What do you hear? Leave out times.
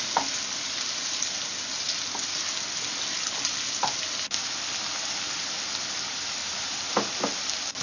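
Chopped red onions sizzling in hot oil in a frying pan, a steady hiss, stirred with a wooden spatula that scrapes and taps the pan now and then. They are being stir-fried until they turn translucent.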